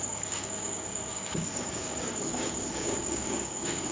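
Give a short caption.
A steady high-pitched cricket trill.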